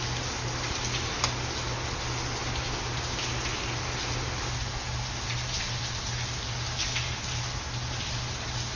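Steady hiss like rain, over a low, steady hum, with a single sharp click about one and a half seconds in.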